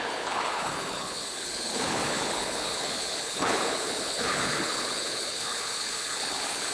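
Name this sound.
quadcopter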